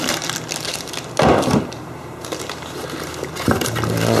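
Plastic packaging crinkling and a fabric tool bag rustling as items are handled and pulled out of the bag, with a louder rustle about one and a half seconds in.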